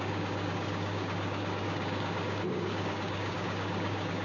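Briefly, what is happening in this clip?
Detroit Diesel 6V92 two-stroke V6 diesel idling with a steady low drone.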